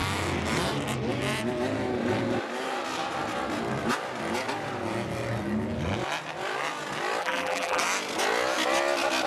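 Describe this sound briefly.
A group of kaido racer cars with tall straight exhaust pipes revving as they drive off together, many engines blipping up and down in pitch over one another.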